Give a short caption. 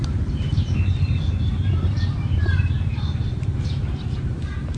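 Small birds chirping here and there in short high calls, over a steady low background hum.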